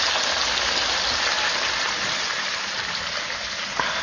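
Small river fish frying in hot oil in a wide pan over a wood fire: a steady sizzle that eases slightly toward the end, with a single click about three and a half seconds in.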